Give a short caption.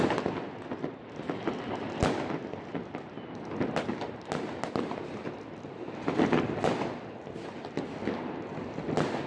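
Fireworks rockets and firecrackers going off all around at once.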